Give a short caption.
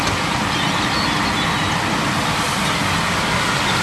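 Steady rushing of the fast-flowing, flooded Mara River, with small birds chirping in short high calls at intervals over it.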